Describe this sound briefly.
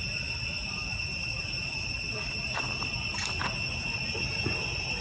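A steady, high-pitched drone of insects that holds one unchanging pitch.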